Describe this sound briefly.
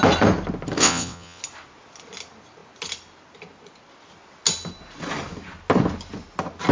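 Metal vise parts and tools knocking and clanking against one another and the wooden workbench as they are handled.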